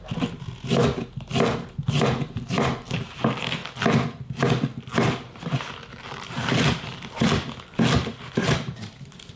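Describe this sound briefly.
Tap water pouring into a stainless steel pot while skate pieces are rubbed clean under it by hand.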